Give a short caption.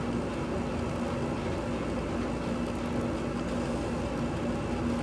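Bryant gas furnace running with its burners lit: a steady rushing noise with a low, even hum.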